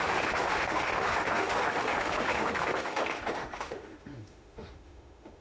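Audience applauding, many hands clapping at once, dying away about three and a half seconds in with a few last claps.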